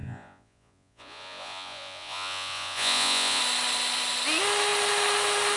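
Cordless drill with a slightly larger bit widening the centre hole of a servo's small plastic top gear. The motor starts about a second in at a low, wavering speed, then runs steadily, stepping up in speed twice.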